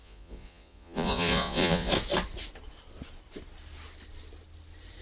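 Scratchy rustling and light clicking as fried pieces are handled out of a wire fry basket: a burst starting about a second in and lasting about a second and a half, then a few faint scattered ticks.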